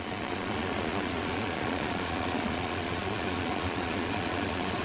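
Steady rushing of filtered air pushed out by a laminar flow hood's fan, with a low hum underneath. A single light click comes just after the start.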